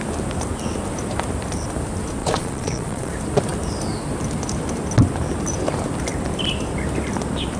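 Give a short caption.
Footsteps of a walker on an asphalt road, faint scattered ticks over a steady outdoor hiss.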